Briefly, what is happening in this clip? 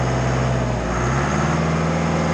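Deutz diesel engine of a Schwing WP750-15 concrete pump trailer running steadily.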